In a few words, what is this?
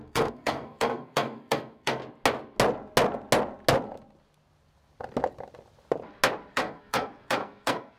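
knocking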